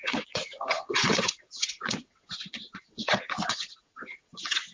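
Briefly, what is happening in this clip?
Irregular rustling and clicking, coming in quick, uneven spurts with short gaps between.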